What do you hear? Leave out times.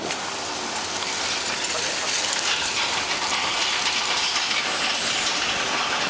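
Moving vehicle heard from inside its cab.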